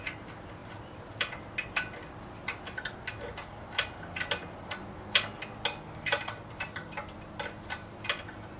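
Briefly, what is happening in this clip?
Hand ratchet wrench clicking in short, irregular runs as nuts on the engine's manifold are backed off.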